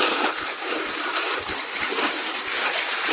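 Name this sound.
paper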